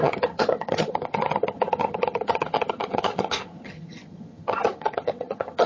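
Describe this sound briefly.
A hand screwdriver turning screws out of the plastic back case of a Philips RM210 cassette recorder. It makes scratchy grinding in two long spells, with scattered clicks and knocks of the plastic housing being handled.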